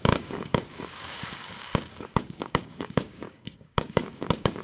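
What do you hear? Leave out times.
Aerial fireworks display.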